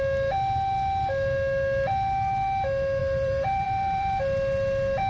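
Railway level-crossing warning alarm sounding from its pole loudspeaker, alternating steadily between a low and a higher tone, each held a little under a second, as a train passes. The low rumble of the passing train runs underneath.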